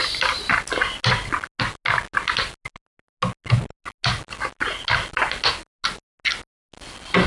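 Hand screwdriver turning a small screw out of the metal tension-arm plate of an Akai GX-747 reel-to-reel deck: a run of light, irregular clicks and ticks of the bit in the screw head, with a short pause midway and a slightly louder cluster near the end.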